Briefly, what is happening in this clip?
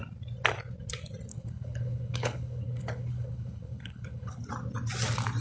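Footsteps crunching on a leaf-strewn dirt path.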